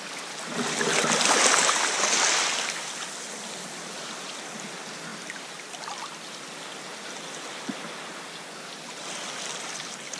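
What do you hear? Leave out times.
Sea water lapping and sloshing against rocky ledges beside a kayak.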